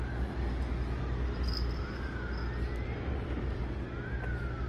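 Steady low mechanical rumble like idling engines, with faint rising-and-falling whistles about every two seconds.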